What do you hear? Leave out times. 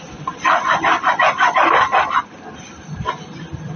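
Wooden spatula knocking and scraping against a frying pan as bitter gourd and egg are chopped and turned, over a steady sizzle of frying. Two spells of quick repeated strokes.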